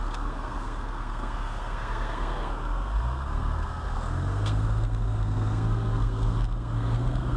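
Porsche 911 Carrera S Cabriolet's flat-six engine under way with the roof down, over tyre and wind noise. The engine note rises about halfway through, then holds steady and a little louder.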